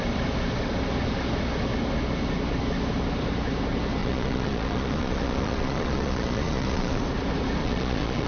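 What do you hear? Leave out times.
Large diesel harvest machinery running steadily: a loud low drone with a steady hum.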